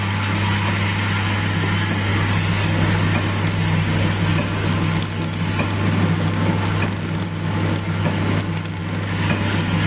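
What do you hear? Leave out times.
Dishwasher-tablet flow packing machine running: the vibratory bowl feeder gives a steady low hum, with the tablets rattling as they are fed along.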